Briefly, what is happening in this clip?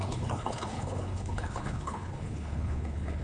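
Distilled water poured from a graduated cylinder through a plastic funnel into a plastic water bottle: a steady trickle with small drips as the bottle fills. A low steady hum runs underneath.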